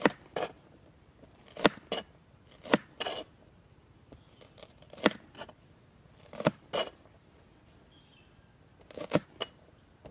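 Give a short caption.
Cleaver chopping green beans on a plastic cutting board.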